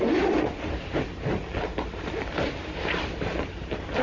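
Nylon down jacket and its faux-fur hood rustling close to the microphone as the coat is put on and closed, in a string of short swishes and scrapes, the loudest near the start.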